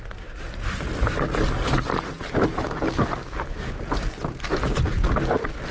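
Mountain bike rolling fast down a rough, muddy dirt single-track: tyre noise and a steady rumble of wind on the microphone, broken by many irregular knocks and rattles as the bike hits bumps.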